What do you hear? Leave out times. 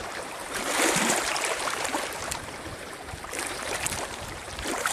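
Small lake waves lapping on a pebbly shore.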